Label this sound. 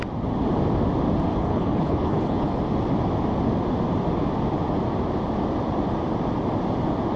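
surf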